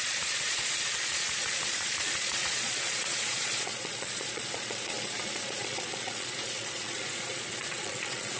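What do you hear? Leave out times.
Sliced red onions sizzling as they fry in hot oil in a metal pan, with a metal spoon stirring and scraping through them.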